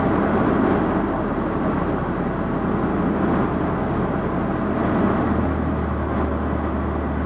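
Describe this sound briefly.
Light aircraft's piston engine and propeller running steadily in cruise, heard from inside the cockpit of a Van's RV-7A, with a steady rush of air noise.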